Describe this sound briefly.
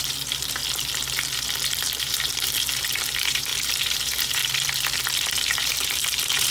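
Ground beef-and-pork hamburger patties frying in their fat in a non-stick frying pan: a steady sizzle full of fine crackles and pops.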